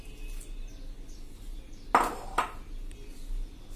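Two sharp clinks about half a second apart, about two seconds in, as the glass water bowl is set back down on the worktop, over a soft rustle of a hand mixing flour.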